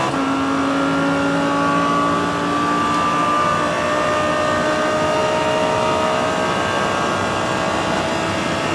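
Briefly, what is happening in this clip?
Audi R8 LMS GT2's V10 engine heard from inside the cockpit at racing speed.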